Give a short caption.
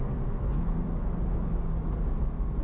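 Porsche 991 GT3 RS's 4.0-litre flat-six heard from inside the cabin while driving, its note rising and falling with the throttle over steady road and tyre rumble.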